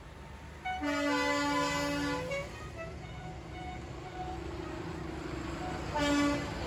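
Tractor horn sounding a long blast about a second in, with a second tone stepping down in pitch alongside it, and a short blast near the end, over the steady rumble of passing tractor engines.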